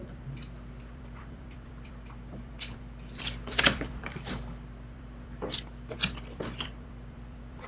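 Tarot cards being handled: the top cards of three decks lifted off and set down, giving a few scattered light taps and brushes of card stock in two clusters, over a faint steady hum.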